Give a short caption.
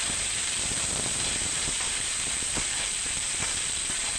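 Chopped tomatoes frying in hot oil with onion and garlic in a kadhai: a loud, steady sizzle full of small crackles with a high hiss. A few clicks come first.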